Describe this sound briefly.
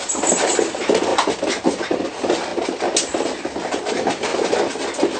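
A litter of five-week-old puppies playing and scrabbling on a vinyl floor: a dense patter of small clicks and taps from claws and toys, with a couple of brief high squeaks.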